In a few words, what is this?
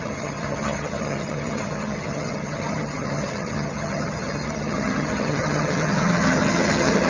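silage harvester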